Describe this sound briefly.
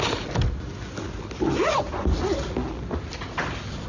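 Scattered clicks, knocks and rustling handling noises over a steady low rumble.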